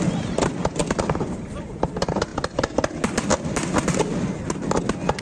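Fireworks display: a rapid, unbroken string of sharp bangs and crackles as many shells burst overhead.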